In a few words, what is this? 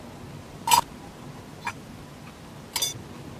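paintbrush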